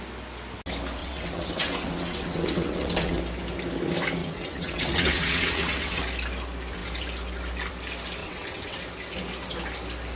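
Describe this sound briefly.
Kitchen tap running into a steel bowl in a sink while hands rinse and turn pieces of raw fish, water splashing.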